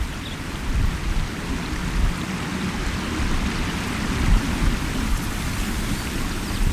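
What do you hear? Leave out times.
Shallow river water rushing and rippling over stones as a steady hiss.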